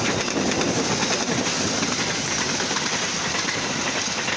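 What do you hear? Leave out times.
Passenger train coaches rolling past close by, wheels rumbling and clacking over the rail joints.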